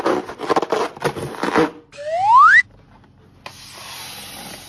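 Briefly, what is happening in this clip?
A loud, busy stretch of sound.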